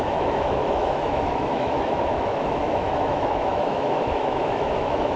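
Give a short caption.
Steady running noise inside an SMRT C651 metro car travelling along the line: an even rumble of wheels on rail and the car body, with no rise or fall in pitch.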